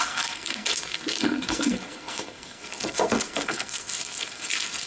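Plastic shrink-wrap crinkling and rustling as wrapped cardboard game components are handled and pulled from a box insert, with a couple of light knocks.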